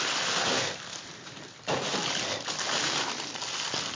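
Plastic packaging crinkling as a camera body in its plastic bag is pulled out of its bubble wrap, with a short burst about half a second in and then faint, quieter rustling.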